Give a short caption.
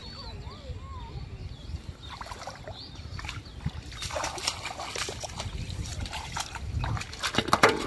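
Hands splashing and sloshing in shallow muddy water inside a bamboo polo fish trap, groping for trapped fish; irregular small splashes and trickles.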